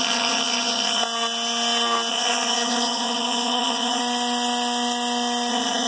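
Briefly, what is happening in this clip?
DeWalt quarter-sheet palm sander running with 150-grit paper on white-painted cedar planks, smoothing out the scratches left by a 40-grit pass.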